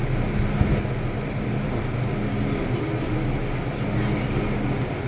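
Steady running noise of an MTR Island Line M-Train heard from inside the car, with a low hum that fades about half a second in and comes back near the end.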